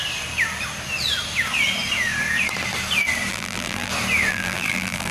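A bird calling over and over with high, clear whistles that each slide down in pitch, coming about every half second to a second. There are a few sharp clicks about halfway through.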